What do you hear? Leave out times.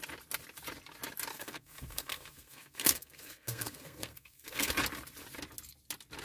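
Hands working small plastic model-kit parts: irregular clicks and snaps as pieces are pressed together, mixed with rustling of plastic and a few sharper knocks.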